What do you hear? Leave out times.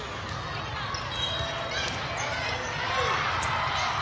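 Busy volleyball tournament hall: many overlapping voices of players and spectators, short sneaker squeaks on the court floor and ball contacts during a rally.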